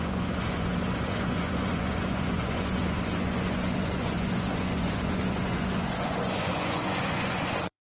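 Heat pump outdoor unit running in heating mode: a steady hum of the compressor and fan. It cuts out briefly near the end, then carries on.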